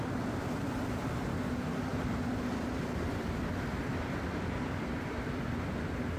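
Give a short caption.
Montréal Métro MR-73 rubber-tyred train pulling into the station along the platform.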